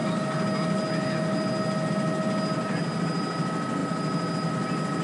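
Helicopter in cruising flight heard from inside the cabin: a steady engine and rotor drone with a constant high whine running over it.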